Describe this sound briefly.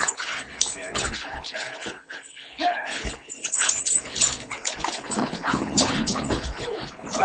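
A small Staffordshire bull terrier and larger dogs play-fighting.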